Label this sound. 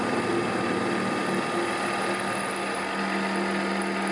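milling machine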